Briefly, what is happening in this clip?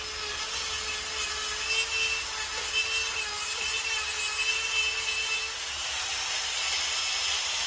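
Makita die grinder with a carving burr grinding into wood: a steady high motor whine with the rasp of wood being cut.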